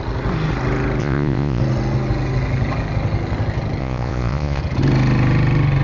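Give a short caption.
Motorcycle engine idling steadily.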